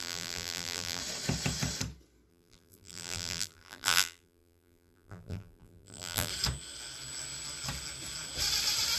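Cordless drill/driver backing the screws out of an old deadbolt. It runs for a couple of seconds, stops for about three seconds with a couple of clicks, then runs again and gets louder near the end.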